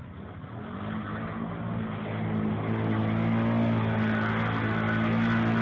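ATV engine revving up about a second in and held at high revs under throttle, then dropping off suddenly near the end.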